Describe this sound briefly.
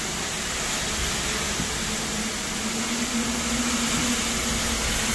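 Hurricane Helene's eyewall wind and driving rain roaring as a loud, even noise.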